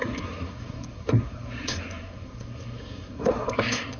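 Metal spoon stirring thick, wet chicken pot pie filling in a plastic bowl, with a few light knocks of the spoon against the bowl.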